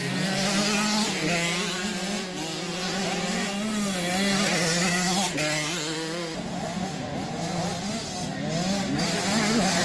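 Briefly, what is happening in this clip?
Several motocross bikes racing on a dirt track, their engines revving up and dropping back again and again as riders accelerate, shift and ease off over the jumps, with more than one engine often heard at once.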